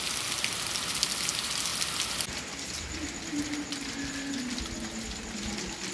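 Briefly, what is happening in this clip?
Rain falling steadily on a wet cobbled street: a dense hiss full of individual drop impacts.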